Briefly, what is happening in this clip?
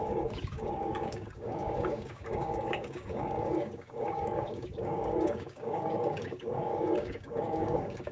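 Whirlpool Cabrio top-load washer agitating a deep-water load: the wash plate swishes the clothes back and forth, and the water sloshes in a regular rhythm with a hum that pulses with each stroke. The sloshing comes through the open lid.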